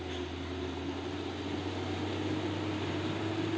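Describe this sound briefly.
Toyota Land Cruiser 75 pickup's engine running steadily under load as the truck crawls through deep mud ruts, growing gradually louder as it approaches.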